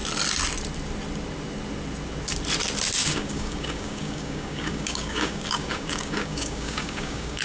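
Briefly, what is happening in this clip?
A person chewing and biting into an apple pie close to the microphone: soft, irregular crunches and mouth clicks.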